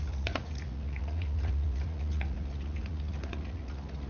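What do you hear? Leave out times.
A dog gnawing a frozen raw pig's foot: irregular sharp cracks and clicks of teeth scraping and biting into frozen skin and bone, over a steady low rumble.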